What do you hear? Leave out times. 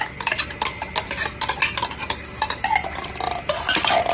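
A metal spoon scraping and clinking inside a tin soup can as the last of the soup, loosened with a little chicken broth, is worked out into the mixing bowl.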